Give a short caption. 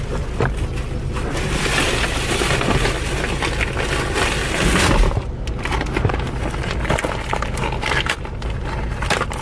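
Crinkling and scraping of packaging being handled, in several bursts.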